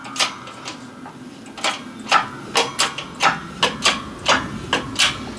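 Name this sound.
hydraulic press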